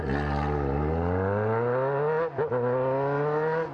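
Yamaha XJ6's 600 cc inline-four engine pulling away and accelerating, its pitch rising steadily, then a quick upshift about two and a half seconds in, after which it climbs again from a lower note.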